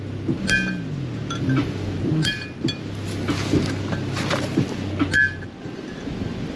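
Hammer blows on a punch driving a wheel-bearing race out of a Toyota Hilux front hub: four sharp metallic strikes at irregular intervals, each with a short ring from the hub and rotor, and a few lighter taps between.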